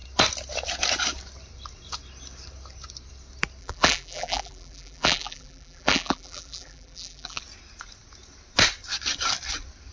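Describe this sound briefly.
Chopping with a knife on a board.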